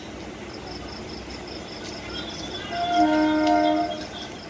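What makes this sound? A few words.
train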